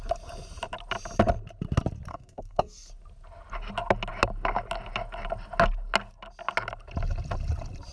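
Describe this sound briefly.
Scuba regulator breathing heard underwater.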